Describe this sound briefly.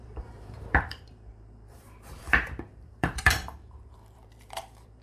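Chef's knife knocking on a wooden cutting board as it cuts through a red bell pepper.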